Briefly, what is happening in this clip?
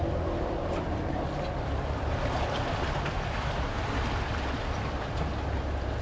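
Fishing boat's engine running steadily at a low hum, with water washing against the hull.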